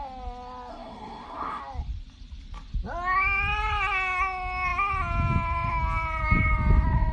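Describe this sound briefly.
Tabby cat yowling: three long, drawn-out yowls, each bending in pitch.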